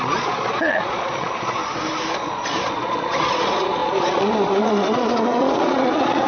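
Electric motors and gear drives of radio-controlled scale crawler trucks whining as they drive through a muddy puddle, the pitch rising and falling with the throttle.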